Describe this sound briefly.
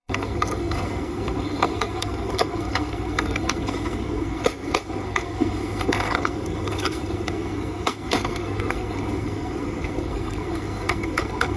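Hard plastic clicks and taps at irregular intervals as a toy school bus is handled and its body parts are turned and pressed, with a few sharper clicks standing out. A steady low background noise runs underneath.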